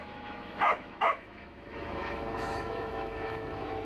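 Dog barking, three short sharp barks in the first second and a half, followed by a steady engine drone in the background.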